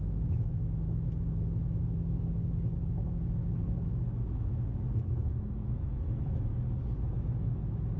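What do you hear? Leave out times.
Twin-turbo Dodge Challenger Hellcat's V8 running steadily at highway cruising speed, heard from inside the cabin with road rumble.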